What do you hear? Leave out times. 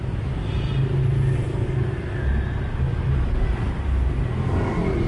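Street traffic: motorbikes and cars passing on a busy city road, a steady engine and tyre noise that swells as vehicles go by.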